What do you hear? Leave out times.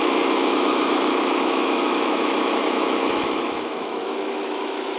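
Two Westinghouse WGen9500 open-frame portable generators running together, a loud steady engine drone while they carry the food truck's full electrical load.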